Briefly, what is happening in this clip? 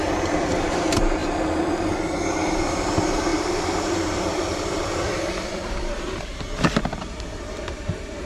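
Jetboil canister gas stove lighting.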